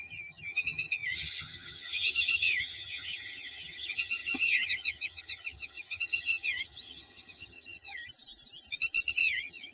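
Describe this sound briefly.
Several birds chirping and calling.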